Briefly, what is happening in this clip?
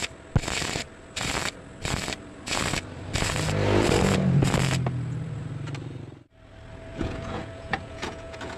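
Electric arc welding of steel.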